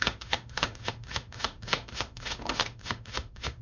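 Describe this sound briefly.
A tarot deck being shuffled by hand.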